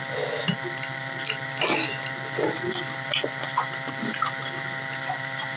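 Mouth sounds of a person eating soft mashed rice by hand: chewing with a few short smacks and clicks, one sharper click a little past the middle. A low steady hum runs underneath.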